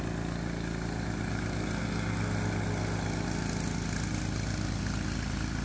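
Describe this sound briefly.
Engine of a remote-controlled zero-turn lawn mower running steadily as the mower drives and mows, its pitch shifting slightly a few times.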